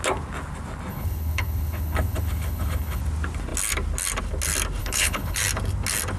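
Hand ratchet clicking as it runs in a 12 mm bolt, in a quick even run of about three clicks a second starting about three and a half seconds in.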